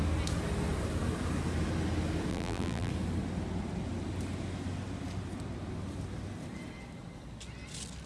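An engine's low, steady drone, slowly fading, with a few faint clicks near the end.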